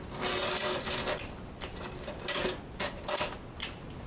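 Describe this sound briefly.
Crispy fried chicken being handled and shifted on a tray.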